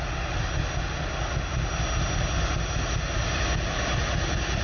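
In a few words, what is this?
freight train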